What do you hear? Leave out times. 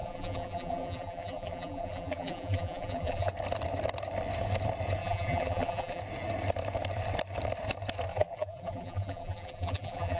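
Mountain bike riding down a dirt trail, recorded from a handlebar-mounted action camera: a steady rush of wind on the microphone and tyre rumble, with frequent short knocks and rattles from the bike over bumps.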